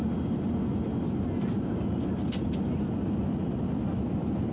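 Steady in-flight cabin noise of an Airbus A380-842, heard from a seat beside the wing: an even, low rush of airflow and Rolls-Royce Trent 900 engine noise. A light click sounds about two and a half seconds in.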